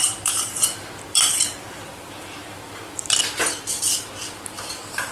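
A metal spoon scraping and tapping against a small bowl as yogurt is scraped out into a glass mixing bowl, in short clinks and scrapes. A few more clinks follow about halfway through.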